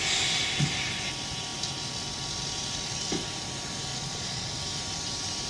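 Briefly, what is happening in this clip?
A man drawing on an e-cigarette (an MVP battery with a dual-coil cartomizer).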